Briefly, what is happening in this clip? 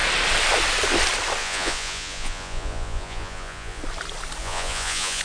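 Small waves washing up a pebbly shore, swelling and fading, with wind rumbling on the microphone.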